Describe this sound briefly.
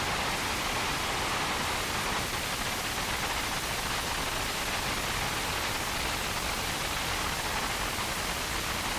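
English Electric Lightning's Rolls-Royce Avon turbojet running at full afterburner (reheat) on a ground run: a loud, steady rush of jet noise with no change in pitch or level.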